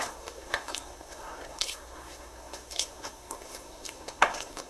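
Close-miked chewing and mouth sounds of people eating shawarma rice and siomai, with a handful of short, sharp smacks and clicks scattered through.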